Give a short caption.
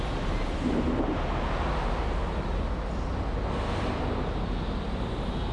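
Steady traffic noise from a busy city road, a continuous low rumble with no distinct single event.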